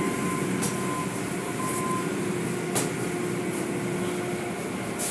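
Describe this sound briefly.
Automatic car wash running: a steady rush of water spray and machinery as cloth curtain strips and brushes sweep over a car.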